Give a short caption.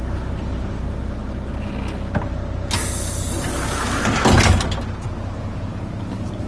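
Air-operated folding entry door of a Hino bus: a few small clicks early.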